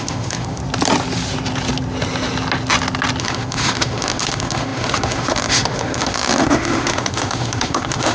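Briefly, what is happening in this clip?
Cardboard and plastic doll packaging rustling and crinkling as the doll is worked free of its box fastenings, with scattered sharp clicks and snaps.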